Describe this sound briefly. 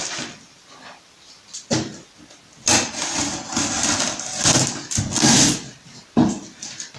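Packing tape being cut and torn off a large cardboard box.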